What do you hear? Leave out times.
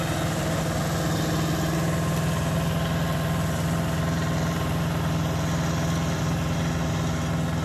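Shibaura SL1743 compact tractor's diesel engine running steadily under load while driving a Shibaura RE2124 rotary tiller through the soil.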